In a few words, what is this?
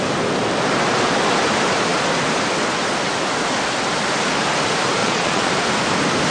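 sea surf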